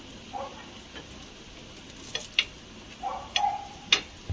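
A few sharp metal clicks of a spoon against an appe pan as roasted litti are turned and lifted out, over a faint sizzle of ghee.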